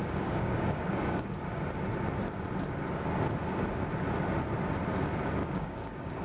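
Car driving at motorway speed, heard from inside the cabin: a steady rumble of engine and tyre noise.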